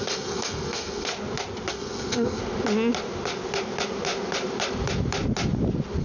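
Sharp knocks, about three a second, on a screened wooden bee package held over a hive, knocking the remaining honeybees down onto the frames. A swarm of honeybees buzzes throughout. The knocking pauses briefly a little after five seconds in.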